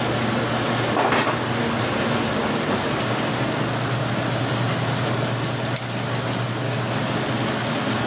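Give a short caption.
Steaks sizzling on a flaming grill, over a steady low kitchen hum.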